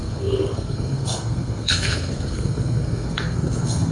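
A spoon tapping against a small bowl three times as dal is spooned into a tadka pan, the sharpest tap about two seconds in, over a faint steady low hum.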